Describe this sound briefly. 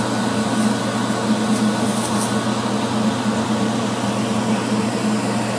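MIG welder arc burning steadily while welding onto a steel wheel bearing race: a continuous hiss over a low hum.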